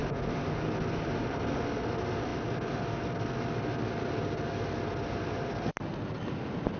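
Outdoor street ambience: a steady wash of traffic noise with a faint steady hum, broken by a brief dropout about five and a half seconds in.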